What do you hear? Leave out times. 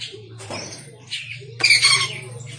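Oriental magpie-robin singing.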